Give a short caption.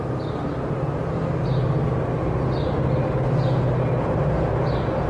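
Airplane overhead: a steady low drone that grows gradually louder.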